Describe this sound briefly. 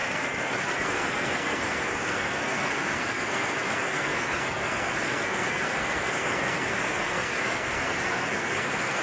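A long string of firecrackers going off in one dense, continuous crackle.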